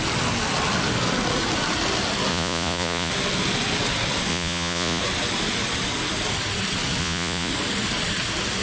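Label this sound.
hose spray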